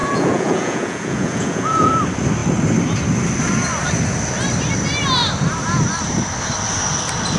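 Wind on the camera microphone, a steady low rumble, with a few faint distant shouts from the field and a cluster of short high chirps about five and a half seconds in.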